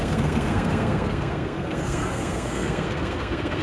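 Automatic tunnel car wash heard from inside the car's cabin: water and foam sprayed onto the windows and body with the wash machinery running. A steady rushing noise with a deep rumble, and a brief extra hiss about two seconds in.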